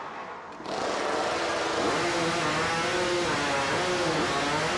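Modified two-stroke competition chainsaw running, dropping back briefly at the start, then throttled up about a second in and running hard at full revs as it cuts timber, its pitch wavering under load.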